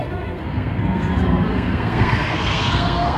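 A short distant shout at the very start. A rushing noise then swells over about two seconds and fades near the end, over a constant outdoor rumble.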